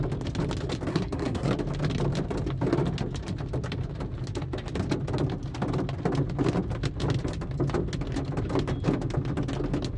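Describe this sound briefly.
Heavy rain mixed with hail drumming steadily on a car's roof and windshield, heard from inside the car: a dense, unbroken patter of many small impacts.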